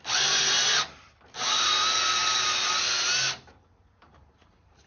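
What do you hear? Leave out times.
Cordless Schwartmanns Beady beading machine on a Makita battery drive.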